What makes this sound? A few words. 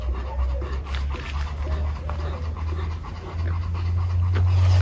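panther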